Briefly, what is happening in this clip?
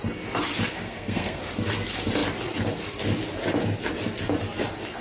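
A spoon beating thick rice and urad dal batter in a metal bowl.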